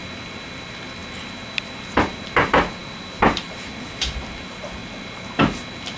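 About six short, sharp knocks or clicks over a quiet background: three close together just after two seconds in, one a second later, and two more near the end.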